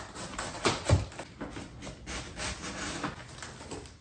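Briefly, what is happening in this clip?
Crinkling and rustling of plastic wrap and packing paper, with cardboard box flaps scraping, as a large shipping box is unpacked by hand. There is an occasional sharper knock.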